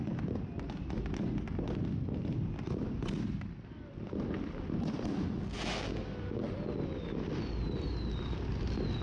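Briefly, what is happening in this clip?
Many fireworks going off at once: a continuous crackle of pops and bangs, with a few louder single bangs.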